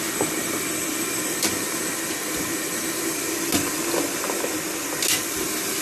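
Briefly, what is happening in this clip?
Steady low noise of an aluminium steamer pot heating on the stove. A few sharp taps and knocks come as the woven bamboo rice basket is set into the pot.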